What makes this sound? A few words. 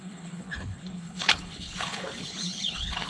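fish splash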